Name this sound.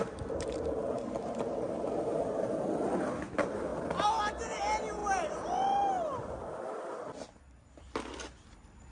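skateboard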